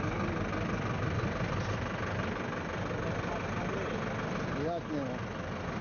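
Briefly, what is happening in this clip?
An engine running steadily.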